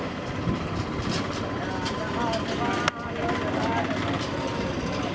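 Busy street bustle: many people talking at once over a vehicle engine running, with one sharp knock a little over two and a half seconds in.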